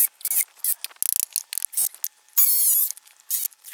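A series of short, gritty scrapes and rasps, the loudest about a second in and a longer, squeakier scrape near three seconds in: tools and a bucket scraping on concrete during step repair work.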